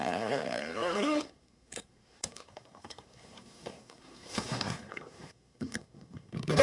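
Suitcase zippers and packed contents being handled: soft rustles and scattered clicks, with a brief zipper run midway. A short pitched, voice-like call sounds at the start and a louder one near the end.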